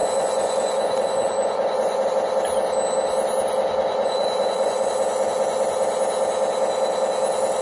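Steady droning hum with a fast, even pulse from the radio-controlled tractor and crane model. It does not change as the crane works.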